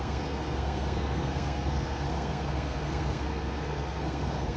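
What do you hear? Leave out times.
Car driving at speed on a dual carriageway, heard from inside the cabin: a steady low drone of engine and tyre noise.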